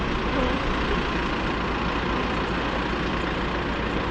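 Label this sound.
vehicle engine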